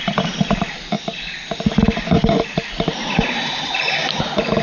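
Irregular light knocks and clicks from handling a spinning rod and reel in an aluminium boat, with a few louder knocks about two seconds in.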